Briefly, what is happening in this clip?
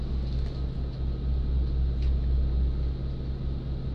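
Steady low drone of an ambulance's running engine and ventilation, heard inside the patient compartment.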